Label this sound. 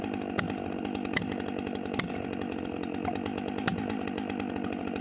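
chainsaw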